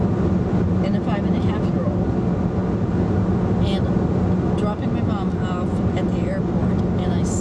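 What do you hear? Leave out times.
Steady road, tyre and engine noise inside the cabin of a 2011 VW Tiguan cruising at highway speed, with a constant low hum.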